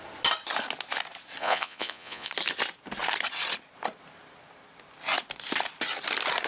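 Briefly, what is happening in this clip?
Plastic and foil food pouches being handled and shuffled, crinkling and rustling in irregular bursts, with a few sharp knocks as items are set down.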